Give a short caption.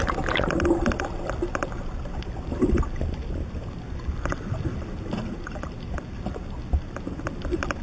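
Water sloshing and splashing at the surface.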